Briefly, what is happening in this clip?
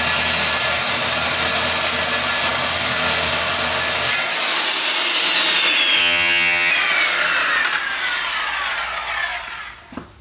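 Corded circular saw cutting into a plywood seat.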